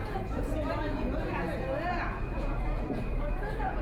國定路, Yangpu District - Walking in the market
Walking in the market within, Binaural recording, Zoom H6+ Soundman OKM II
Shanghai, China, 22 November 2013